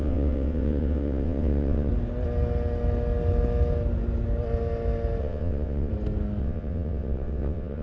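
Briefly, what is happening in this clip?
BMW S1000R's inline-four engine running through an Akrapovič full exhaust while riding.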